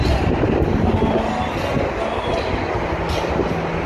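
Wind buffeting the microphone: an irregular low rumble, with a few louder gusts about a second in.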